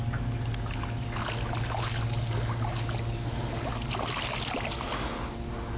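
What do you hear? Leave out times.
A hooked fish splashing at the water's surface as it is reeled in to a small boat.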